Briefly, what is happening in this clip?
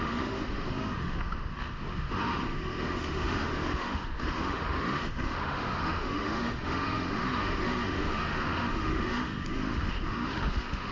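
Dirt bike engine running hard on the move, heard close from the rider's own bike, its revs rising and falling continually with the throttle as it rides through sand.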